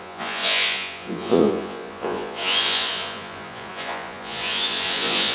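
Handling noise of a drywall compound applicator tube being carried and raised into the wall-ceiling corner, with footsteps in an empty room. There is a knock a little under one and a half seconds in and a swishing hiss near the end as the cornice head is pushed up to the corner.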